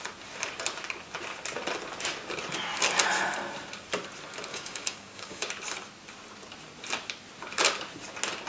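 Pliers and a plastic release collar clicking and scraping against a fuel-line quick-connect coupling on a fuel rail, in small scattered ticks with a brief rustle partway through. Near the end comes a cluster of sharper clicks as the coupling's internal spring clips release and the line lets go.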